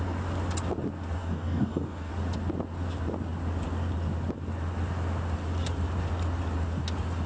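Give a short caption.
1962 Chevy II convertible driving with the top down: a steady low engine and road rumble, mixed with wind rushing over the microphone.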